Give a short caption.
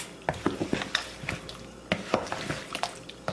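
A hand stirring slices of kingfish through oil and chopped onions, peppers and tomatoes in a plastic bowl: a rapid, irregular run of wet clicks and slaps as the oily pieces are turned over.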